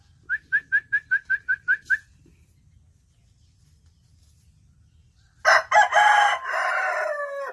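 A rooster gives a quick run of about nine short clucks, roughly five a second. A few seconds later comes a loud crow of about two seconds that falls in pitch at its tail and cuts off abruptly.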